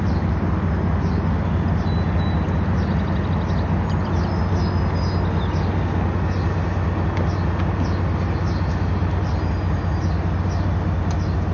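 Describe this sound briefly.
GE ES44DC diesel locomotive engine running with a steady low drone, not yet changing in pitch or loudness. Birds chirp now and then above it.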